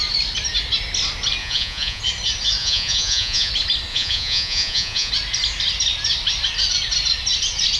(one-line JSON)
{"date": "2021-05-16 04:50:00", "description": "04:50 Berlin, Buch, Mittelbruch / Torfstich 1 - pond, wetland ambience", "latitude": "52.65", "longitude": "13.50", "altitude": "57", "timezone": "Europe/Berlin"}